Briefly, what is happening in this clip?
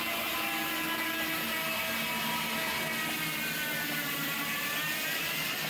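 Large sawmill circle blade cutting through a red oak log as the carriage feeds it, a loud steady ringing whine of several tones over the rasp of the cut.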